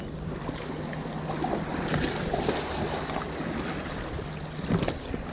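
Small sea waves washing among shoreline rocks, with wind on the microphone and a few short clicks.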